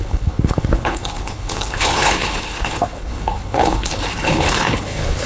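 Clear liquid being poured from a cup into plastic mixing cups: a faint trickle in a couple of short pours, with a few light clicks of plastic.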